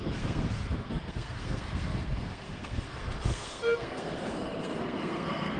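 Wind rumbling on the microphone, heaviest in the first four seconds. A short metal-detector beep sounds about four seconds in.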